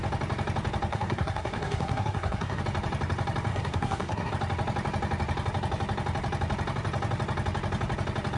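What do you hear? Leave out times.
Small outboard-style boat engine of a motorized outrigger boat running steadily under way at trolling speed, with a rapid, even putter.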